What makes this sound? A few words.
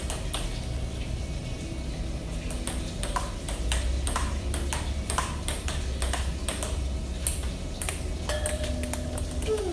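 table tennis ball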